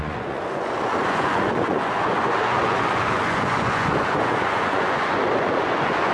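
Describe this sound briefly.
Gusty wind buffeting the microphone, swelling in low rumbles a couple of times, over a steady rushing noise of distant jet aircraft.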